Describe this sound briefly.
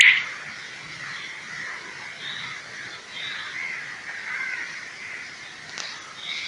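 Caged quail calling.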